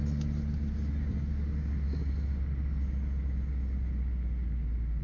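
A moving car's engine and road noise heard from inside the cabin: a steady low drone.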